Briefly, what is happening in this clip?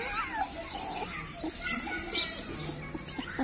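A young puppy whining in high, wavering cries.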